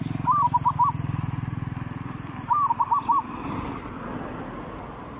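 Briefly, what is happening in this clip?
Zebra dove cooing: three short phrases of four or five quick notes.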